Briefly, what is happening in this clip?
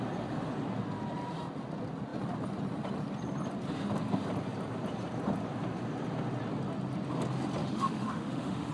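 Busy city street ambience: a steady wash of traffic, cars and engines passing, with indistinct voices of people in the background.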